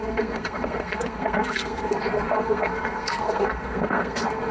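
Close-up slurping of sweet potato glass noodles, a fast, irregular run of wet sucking and smacking sounds.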